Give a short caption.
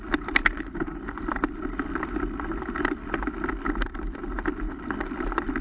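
Steady wind and rolling rumble on the camera of a mountain bike riding fast along a dirt trail, with scattered small knocks and rattles from the bumps.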